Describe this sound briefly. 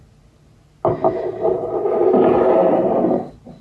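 Glassware set down on a wooden table with a sharp knock.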